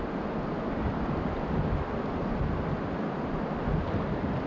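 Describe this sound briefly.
Steady rush of a shallow river's current flowing over a riffle.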